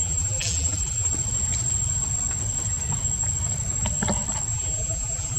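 Steady high insect trill, one thin unbroken tone, over a low rumble, with a faint click about half a second in and another about four seconds in.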